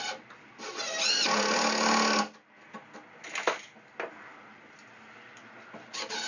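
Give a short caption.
Cordless drill driving screws into a wooden block.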